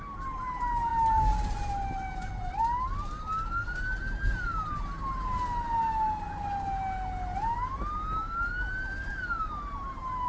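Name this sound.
ambulance siren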